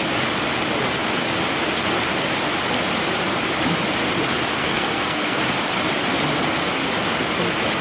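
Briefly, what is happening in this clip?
A steady, even rush of running water, with a faint murmur of voices under it.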